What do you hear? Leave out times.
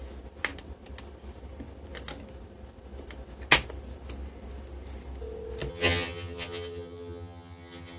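Sharp plastic clicks and snaps, irregular and scattered, as the clip-on plastic screen bezel of an HP 250 G6 laptop is pried loose by hand.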